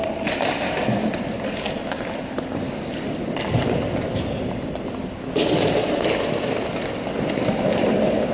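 Ice hockey warm-up on the rink: skate blades scraping the ice, with sharp knocks of pucks and sticks against the ice and boards.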